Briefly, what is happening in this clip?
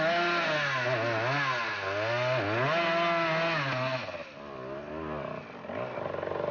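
KTM enduro motorcycle engine revving hard under load as it is ridden up a muddy forest track, its pitch rising and falling with the throttle.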